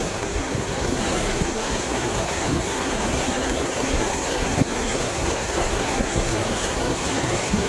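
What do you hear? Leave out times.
Clear, shallow creek water rushing over rocks in a riffle, a steady hiss of running water, with wind buffeting the microphone.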